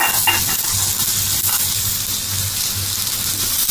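Garlic and green chili paste with spices sizzling faintly in a little oil in a metal kadai on a low flame, with a few light clicks near the start.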